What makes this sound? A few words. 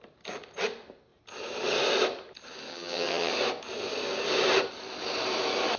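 cordless drill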